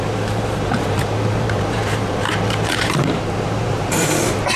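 Steady low mechanical hum in a small room, with scattered clicks and knocks as a plastic disinfecting-wipes canister is handled. The loudest knock comes about three seconds in, as the canister tips over onto the nightstand, and a short hiss follows about a second later.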